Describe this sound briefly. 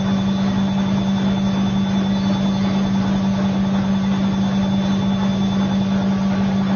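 Laundry machine running under the cats.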